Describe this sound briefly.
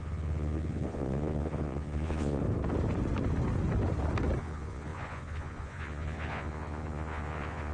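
Motorcycle engine running steadily while riding along a road, with several louder rushes of noise coming and going.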